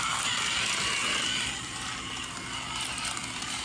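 Battery-powered LED toy race car running along a flexible plastic track, its small electric motor whirring steadily. It is a little louder in the first second or two, then eases off.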